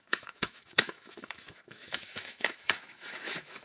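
Red paper envelope being handled and opened by hand: paper rustling and crinkling, with several sharp clicks.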